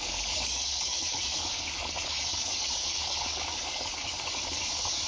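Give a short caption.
Steady hissing background noise with a low rumble underneath, with no distinct events and no change in level.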